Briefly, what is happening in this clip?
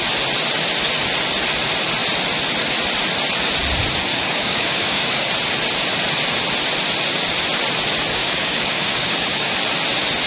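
Very heavy rain pouring steadily, an even, dense hiss that holds unchanged throughout.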